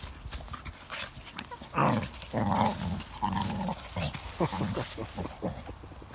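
Pocket American Bully dog growling in a run of short bursts as it tugs at a fallen branch, over the crackle and rustle of dry leaves and twigs.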